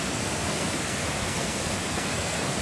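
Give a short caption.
Waterfall pouring over a rock ledge into a pool of white water, a steady, unbroken rush of falling water heard close up.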